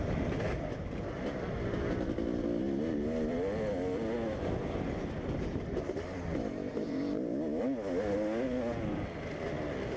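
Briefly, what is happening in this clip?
Honda motocross bike's engine ridden hard, revving up and falling back again and again as it goes through the gears, heard from the bike's onboard camera.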